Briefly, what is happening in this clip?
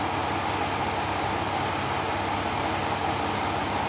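KiHa 54 diesel railcar's engine idling steadily, with an even low throb.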